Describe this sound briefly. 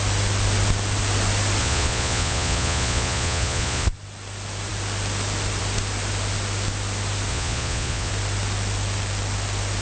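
Hiss from an AM receiver on 1647 kHz medium wave, carrying the pirate station's unmodulated carrier with a low steady hum.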